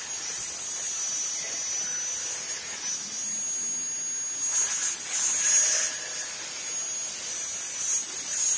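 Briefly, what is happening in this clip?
Angle grinder rigged as a post-mounted garden circular saw, running with a steady high whine. Several louder surges come as branches are fed into the spinning disc and cut.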